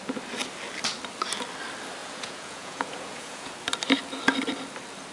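Scattered soft clicks and rustles of handling over a faint steady hiss, in two clusters: a few in the first second and a half, and a louder bunch about four seconds in.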